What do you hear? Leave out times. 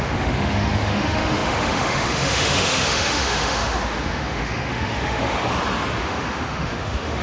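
Articulated low-floor tram passing close by with a low rumble and a steady motor hum, fading as it moves off.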